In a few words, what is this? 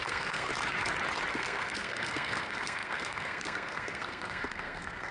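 audience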